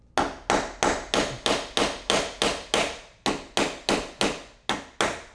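Claw hammer striking a Ryobi door latch mortising tool in quick, even taps, about three a second, each dying away fast. The blows drive the tool's rounded chisel into the door edge to mark the outline of the latch plate.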